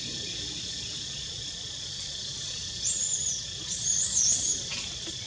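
A steady, high insect drone, with two short, high, warbling whistled calls a little after two and a half and three and a half seconds in.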